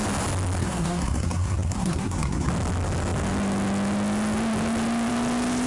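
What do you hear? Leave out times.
An open-wheel track car's engine heard from onboard while lapping a circuit, under steady wind and road noise. The note eases off for a corner early on.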